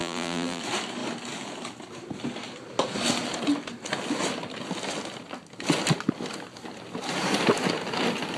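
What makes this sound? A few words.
paper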